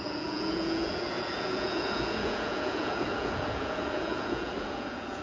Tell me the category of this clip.
Sound effects > Vehicles